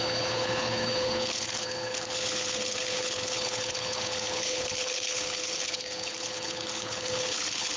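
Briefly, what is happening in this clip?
Vacuum cleaner running with a steady whine, sucking up crunchy debris that crackles through the noise of the motor and airflow.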